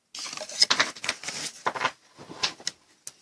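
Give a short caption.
Intermittent rustling and light clicks of trading cards, plastic card holders and a cardboard box being handled.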